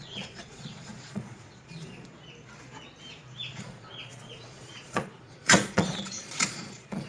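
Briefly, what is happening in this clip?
Hollow plastic TV cabinet being handled.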